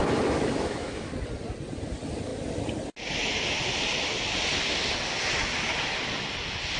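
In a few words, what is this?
waves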